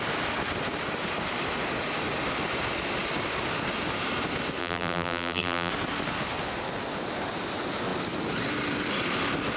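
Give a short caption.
Motorcycle engine running on the move, its pitch rising and falling with the throttle, over a steady rush of wind noise.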